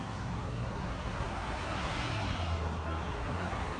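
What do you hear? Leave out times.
Road traffic: a steady low engine hum with vehicles passing by one after another.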